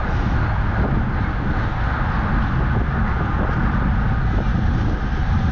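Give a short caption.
Wind rushing over the microphone of a racing cyclist riding at speed: a steady low rumble with a steady whir above it.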